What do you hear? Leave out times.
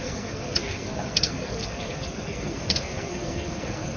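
Wetland ambience with distant waterfowl calling.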